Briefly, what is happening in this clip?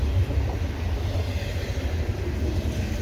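Freight train cars rolling past: a steady loud rumble, with wheels clacking over rail joints.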